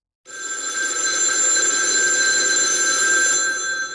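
An old-style telephone bell rings in one long, continuous ring that starts about half a second in and begins to fade near the end.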